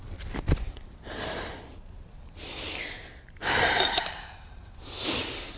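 A person breathing audibly close to the microphone, four long breaths, the third the strongest, after a single sharp knock less than a second in.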